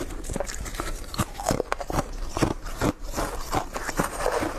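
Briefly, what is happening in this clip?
Close-miked crunching and chewing of freezer frost and soft ice: a dense, unbroken crackle of small crunches, with a spoon now and then scraping frost off the ice block.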